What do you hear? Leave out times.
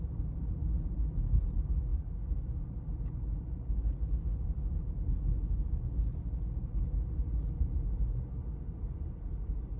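Steady low rumble of road and engine noise inside a moving car's cabin, heard throughout without any marked change.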